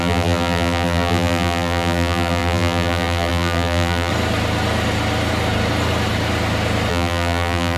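Can-Am Spyder RT three-wheeled motorcycle engine idling steadily.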